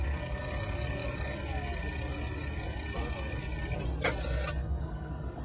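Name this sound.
alarm clock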